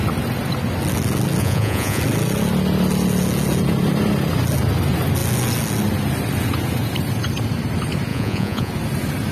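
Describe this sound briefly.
A motorcycle engine running at low speed in slow city traffic, with nearby vehicle engines and wind noise on the microphone.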